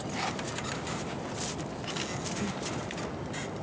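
Rustling with scattered small clicks: handling noise from a handheld camera pressed against a skydiver's harness and gear.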